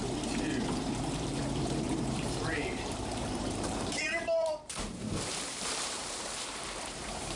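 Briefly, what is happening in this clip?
A person cannonballing into a swimming pool off a diving board.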